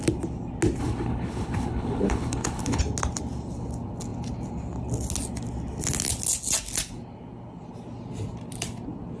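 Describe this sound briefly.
Fingers handling a hard plastic gacha capsule: scattered clicks and scratches of fingertips and nails on the plastic and its tape.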